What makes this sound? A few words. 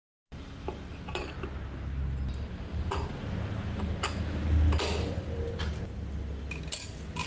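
angle grinder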